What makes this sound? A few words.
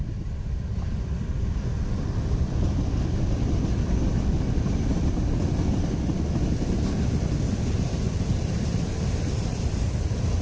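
freight train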